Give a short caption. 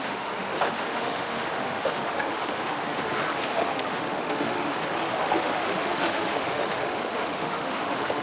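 Small motor boat's outboard engine running steadily, with water splashing against the hull.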